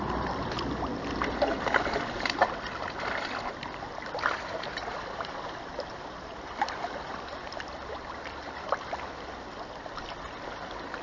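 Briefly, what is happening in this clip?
Fast-flowing river water running steadily, with scattered small splashes and clicks.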